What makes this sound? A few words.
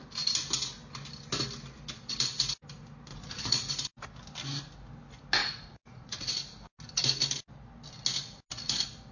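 game pieces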